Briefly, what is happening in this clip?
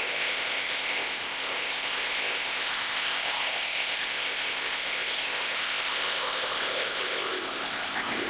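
Angle grinder grinding the face of a metal muffler flange clamped in a bench vise.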